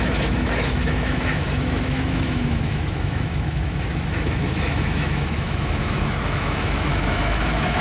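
Heavy trucks running slowly past close by, a steady low engine rumble with road noise. The noise grows louder near the end as a long flatbed trailer rolls past.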